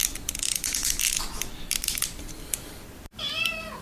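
Stiff plastic model-kit parts being pressed and worked by hand: a quick, irregular run of plastic clicks and creaks, from leg parts that fit very tightly. After a sudden cut to silence about three seconds in, a cat meows once, briefly, the call falling in pitch at the end.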